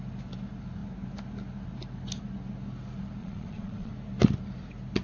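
Clicks and knocks from a Worx Sonicrafter oscillating multitool's plastic body being handled and set down, the loudest knock a little before four and a half seconds in. A steady low hum runs underneath.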